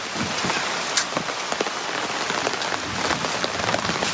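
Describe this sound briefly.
Heavy rain falling steadily, drops striking an umbrella held overhead, with many scattered sharp taps in the hiss.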